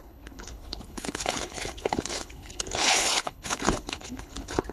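Clear plastic shrink-wrap being torn and pulled off a cardboard product box, crinkling and crackling, with a longer, louder rip about three seconds in.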